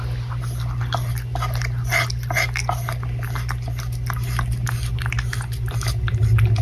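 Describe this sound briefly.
Cat eating wet food from a tray: soft, irregular licking and chewing clicks, a few a little louder than the rest.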